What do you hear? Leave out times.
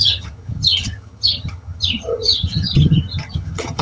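A soccer ball being kicked and knocking off a house wall and the ground.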